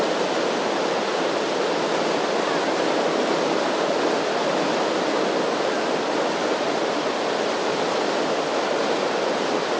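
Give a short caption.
Rapids of an artificial whitewater slalom channel rushing steadily, an even, unbroken noise of churning water.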